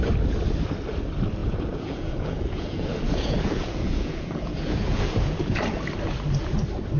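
Wind buffeting the microphone over water lapping around a kayak, with a brief falling squeak about five and a half seconds in.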